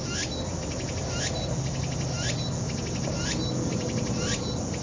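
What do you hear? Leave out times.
Tsukutsukuboushi cicada (Meimuna opalifera) singing.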